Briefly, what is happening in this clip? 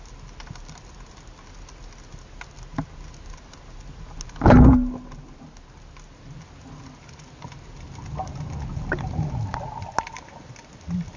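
Underwater sound through a camera housing on a speargun: a faint, scattered clicking crackle.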